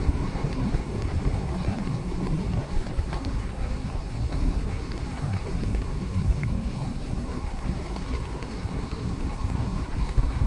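Rainy outdoor street ambience: a steady low rumble with scattered faint ticks.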